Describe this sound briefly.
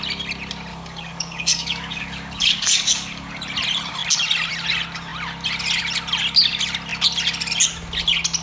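A flock of budgerigars chirping, chattering and squawking.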